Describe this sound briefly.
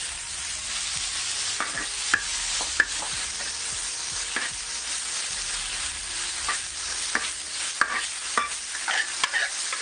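Oyster mushrooms hitting hot oil and minced garlic in a wok, sizzling loudly as they are stir-fried, with the spatula clicking and scraping against the wok.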